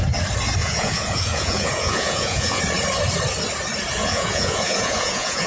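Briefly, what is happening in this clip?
River water rushing through rapids, a steady hiss.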